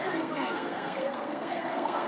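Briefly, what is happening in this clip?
Crowd chatter in a large hall: many people talking at once.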